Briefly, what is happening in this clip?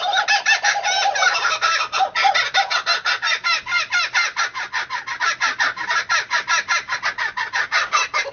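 Laughing kookaburras calling.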